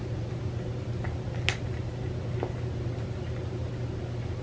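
A cat chewing a piece of roasted chicken neck, with a few sharp crunches of the bone over a steady low hum.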